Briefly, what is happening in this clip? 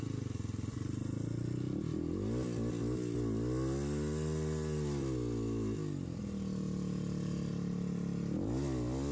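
Honda 300EX ATV's single-cylinder four-stroke engine, fitted with a White Bros aftermarket exhaust, running under load as the quad pushes through tall brush.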